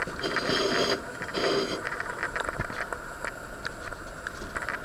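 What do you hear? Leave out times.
A metal fork cutting into a slice of cake and scraping on a china plate.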